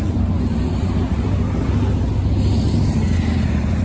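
Street traffic: motor vehicle engines running, a steady low hum, with a motorcycle passing close by.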